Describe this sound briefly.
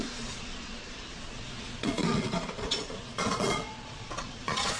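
Jumbo shrimp simmering in garlic butter, oil and white wine in a pan, a steady sizzle.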